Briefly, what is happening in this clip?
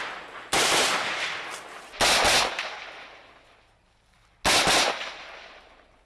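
Rifle gunfire.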